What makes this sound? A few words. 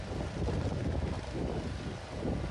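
engine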